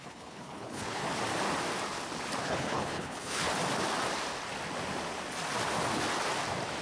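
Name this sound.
waves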